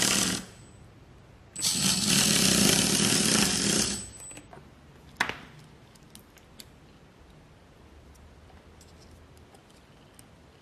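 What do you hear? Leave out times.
Tiny electric motors and gearboxes of micro RC cars whirring in bursts as the cars pull against each other on a tow string, with a thin high whine in the later runs.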